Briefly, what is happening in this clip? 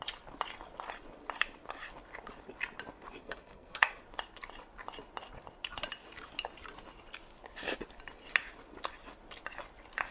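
Close-miked chewing and crunching of food, with scattered light clicks of wooden chopsticks against a ceramic bowl.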